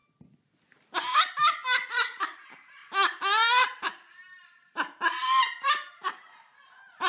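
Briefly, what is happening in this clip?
A parrot mimicking human laughter.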